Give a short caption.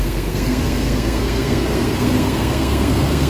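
Intercity coach bus's diesel engine running steadily under load as the bus pulls away, a low continuous rumble.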